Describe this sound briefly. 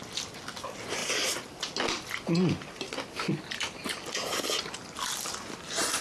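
Close-up eating sounds of people biting and chewing crispy fried chicken: irregular crunches of the crackling breaded skin, with wet chewing in between.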